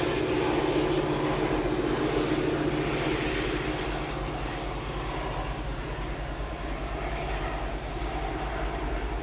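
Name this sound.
diesel locomotive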